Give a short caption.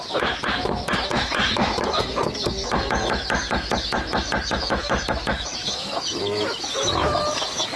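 Chickens clucking and calling throughout.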